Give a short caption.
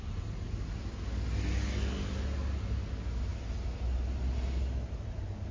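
Bus engine and road noise heard from inside a moving bus: a steady low rumble.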